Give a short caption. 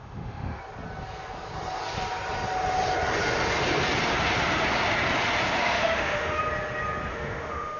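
CrossCountry Voyager diesel multiple unit passing at speed.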